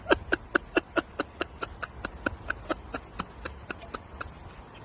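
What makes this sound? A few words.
dog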